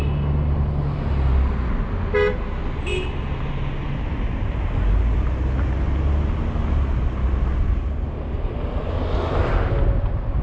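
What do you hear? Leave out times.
Steady road and engine rumble of a car driving through city streets, with several brief car-horn toots spread through it.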